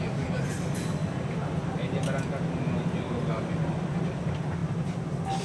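Steady low rumble and hum of the Kalayang airport Skytrain running along its guideway, heard from inside the cab.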